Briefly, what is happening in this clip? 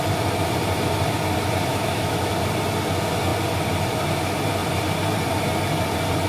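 Steady mechanical hum of a kitchen fan running, with several held tones over a soft whirr and no change in speed.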